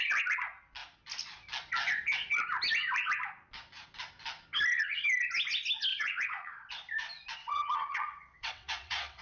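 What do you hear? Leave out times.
White-rumped shama (murai batu) singing loudly: fast, varied phrases of whistles mixed with rapid rattling notes, broken by a few short pauses.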